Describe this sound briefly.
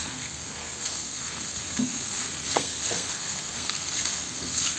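Tomato, onion and fried eggplant mixture sizzling in a nonstick frying pan while a spatula stirs it, with a steady hiss.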